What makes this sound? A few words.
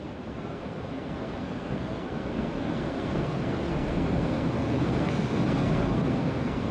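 ocean surf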